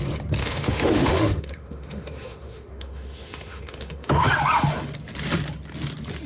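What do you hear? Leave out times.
Clear plastic bag crinkling and cardboard box rustling as a boxed electric kettle wrapped in plastic is handled and lifted out.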